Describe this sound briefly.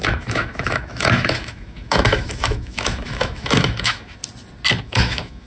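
Precision screwdriver unscrewing the bottom-case screws of a laptop: a long run of light, irregular clicks and taps from the bit and screws against the case.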